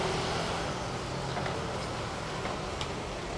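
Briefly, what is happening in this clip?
City street traffic.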